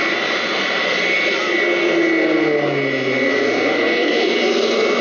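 Jet engines of military aircraft taxiing on an airfield, a NATO E-3A AWACS and a twin-engine MiG-29 fighter: a steady high whine over continuous rushing noise. Around the middle, a lower tone slides down in pitch.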